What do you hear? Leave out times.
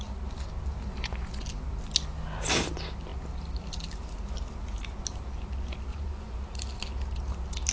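Close-miked chewing and mouth sounds of a person eating beef-trotter adobo with rice: many small wet clicks and smacks as she chews.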